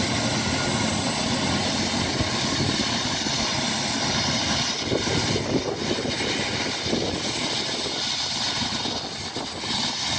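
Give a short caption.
Eurocopter EC135 air ambulance helicopter running on the ground with its main rotor turning: a steady high turbine whine over a fast rotor beat.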